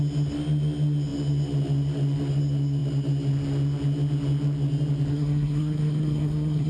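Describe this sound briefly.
A quadcopter's brushless motors and propellers, heard loud and close from on board in flight.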